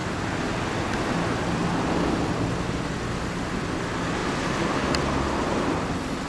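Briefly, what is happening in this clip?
Road traffic going by.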